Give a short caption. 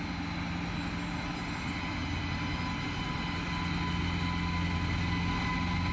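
Adelaide 3000 class diesel railcar moving slowly past along the platform, its diesel engine running under steady wheel-on-rail noise with thin high-pitched whines.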